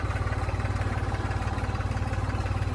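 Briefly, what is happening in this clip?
Tractor engine sound laid over the pictures.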